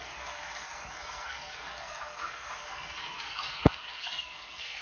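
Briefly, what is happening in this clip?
Thick tomato-and-onion gravy bubbling in a pan while it is stirred with a plastic spatula: a steady, even noise.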